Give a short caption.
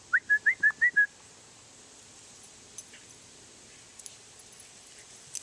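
A person whistles a quick run of six short, high notes to call a dog, over a faint steady hiss of sprinkler spray.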